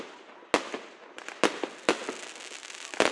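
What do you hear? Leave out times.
Fireworks display.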